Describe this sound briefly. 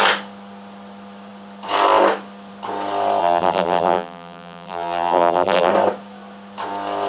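Stacked microwave-oven-transformer high-voltage supply switched on and off in bursts, each a loud electric buzz.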